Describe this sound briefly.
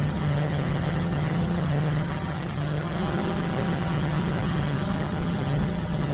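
Motor and propeller of a flying model aircraft, recorded onboard. It runs loudly.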